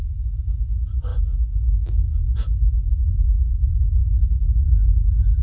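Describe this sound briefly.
Deep low rumble swelling steadily louder, a horror-film sound-design drone.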